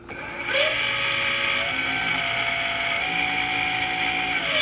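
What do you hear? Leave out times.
Turnigy brushless electric motor running from a speed controller, a whine whose pitch glides up, holds at steady steps and drops again as the speed is changed from the phone.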